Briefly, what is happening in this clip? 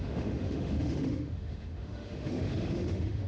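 Freight train of loaded log flatcars rolling past at close range.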